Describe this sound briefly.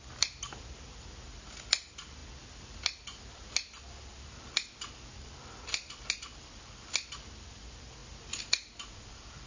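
Scissors snipping through wet hair.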